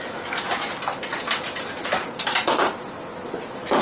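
Light plastic clicks and rattles as the battery is pulled out of a 1/18-scale RC truck, with one sharp knock just before the end as a small part is set down on the table.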